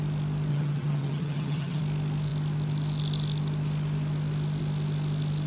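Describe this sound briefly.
Hot-air rework station heating a phone circuit board from underneath to reflow the solder for a new charging socket: a steady low hum from its blower, with a higher hiss that comes and goes.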